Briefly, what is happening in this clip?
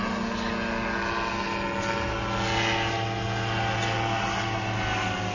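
Small propeller engine of a powered paraglider (paramotor) droning steadily in flight.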